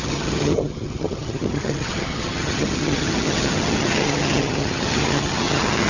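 Ocean surf breaking and washing up a sandy beach, with wind buffeting the microphone; it grows louder over the last few seconds.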